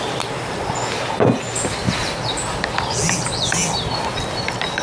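A metal spoon stirring a thick sauce in a ceramic bowl, clinking against the sides in quick irregular taps from about three seconds in, after a single sharper knock about one and a half seconds in. Birds chirp faintly in the background.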